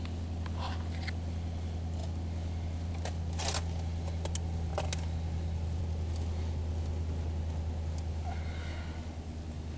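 1991 Cadillac Brougham's V8 engine running steadily as a low hum heard from inside the cabin, shortly after a cold start. A few light clicks come through the middle.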